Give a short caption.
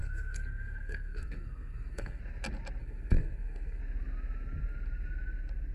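Fire truck cab on the move: loud, steady engine and road rumble under a siren wailing up and down.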